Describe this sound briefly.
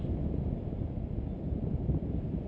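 Airflow buffeting the camera microphone of a paraglider in flight, a steady low rushing without letup.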